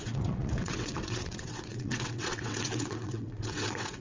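Pipe-tobacco pouch being opened and handled: irregular crinkling and rustling of its wrapper.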